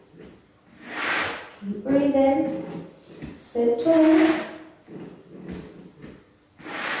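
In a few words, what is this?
breathing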